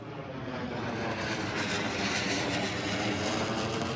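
B-2 Spirit stealth bomber flying overhead: the rushing noise of its four turbofan engines swells over about the first second, then holds steady.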